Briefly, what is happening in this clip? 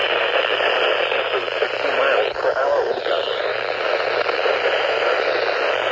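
Midland NOAA weather radio giving out a steady static hiss with no clear speech coming through, with a few faint low bumps.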